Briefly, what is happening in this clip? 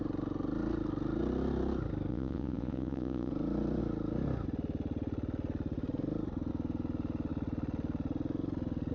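A KTM 350 EXC-F's single-cylinder four-stroke engine being ridden hard. Its pitch climbs and drops again and again as the throttle is opened and closed.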